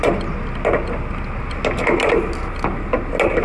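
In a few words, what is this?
trailer door latch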